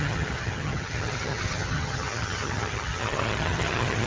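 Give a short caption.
Small waves washing onto a sandy shore.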